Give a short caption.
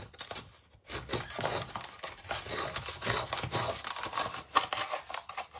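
A bag of powdered sugar rustling and crinkling while a spoon digs and scrapes at the sugar, which has gone hard. The sounds come in irregular stretches.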